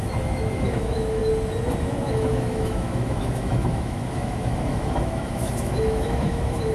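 A train running at speed, heard from inside a passenger car: a steady low rumble and rush of wheels and air.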